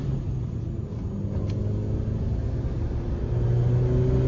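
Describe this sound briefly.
Turbocharged Volkswagen four-cylinder with an ECS Tuning downpipe and the exhaust cutout open, heard from inside the cabin, pulling up through the gears: the note climbs and drops at each shift several times, with short sharp hisses from the Forge diverter valve venting around a couple of the shifts.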